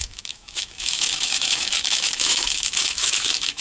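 Plastic spice sachet crinkling as it is squeezed and shaken out over the fish, a dense crackle that grows louder about a second in.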